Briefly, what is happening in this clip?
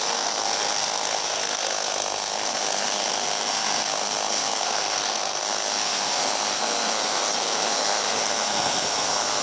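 Electric drill running steadily with a wide hole-cutting bit boring through a thick wall.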